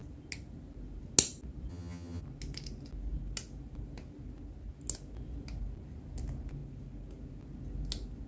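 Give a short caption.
Plastic parts of an HG 1/144 Shin Burning Gundam model kit clicking as they are pressed and snapped together by hand: a dozen or so sharp clicks at uneven intervals.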